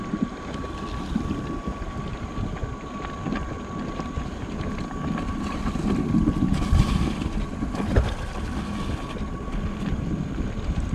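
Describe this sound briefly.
Wind buffeting a handlebar-mounted camera over the rumble and rattle of an electric mountain bike rolling along a rocky dirt singletrack, with occasional knocks from bumps and a faint steady high whine underneath.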